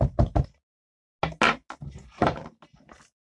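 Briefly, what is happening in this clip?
Rapid knocks and taps close to the microphone as sticky slime is handled and pressed into its container.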